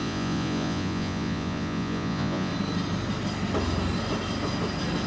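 JCB 4CX backhoe loader digging up asphalt: its diesel engine working under hydraulic load, with a steady, dense mechanical clatter of the backhoe arm and bucket tearing at broken asphalt and rubble.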